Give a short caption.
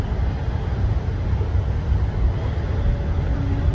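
Low, steady rumble of distant heavy machinery: a tipper truck unloading sand and a tracked excavator running.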